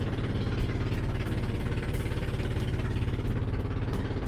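Engine of a motorized outrigger boat (bangka) running steadily while under way: an even, loud low drone that holds one pitch.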